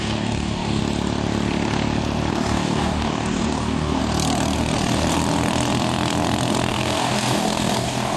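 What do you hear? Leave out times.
Racing ride-on lawn mower engines running hard.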